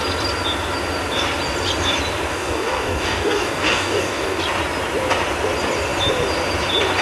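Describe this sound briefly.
An SM42 diesel shunting locomotive's eight-cylinder engine running in a steady low drone as it moves away light engine. Over it, birds are calling: a low repeated cooing and series of short high chirps.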